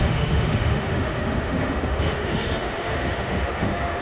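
Motorbike riding along the road: a steady engine and road noise with low wind rumble buffeting the microphone.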